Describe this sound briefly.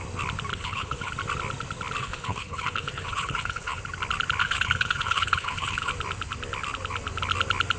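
Frogs calling.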